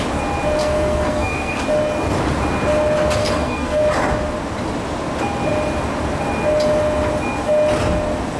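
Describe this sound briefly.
Sotetsu 10000 series commuter train's door-closing chime beeping in a repeated pattern, in two runs, over the stopped train's steady hum.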